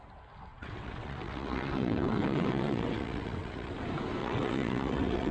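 Small waves breaking and washing over a rocky beach: a rushing wash that starts suddenly about half a second in and swells twice.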